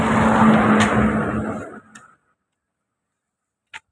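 A road vehicle passing close by: its engine and road noise swell to a peak about a second in, then fade and cut off abruptly about two seconds in.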